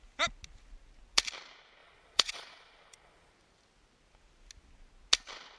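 Three 28-gauge shotgun shots at a flushed quail: two about a second apart, then a third some three seconds later, each sharp crack trailing off in an echo. A short voice-like cry comes just before the first shot.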